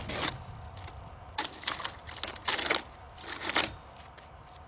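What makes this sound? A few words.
utility knife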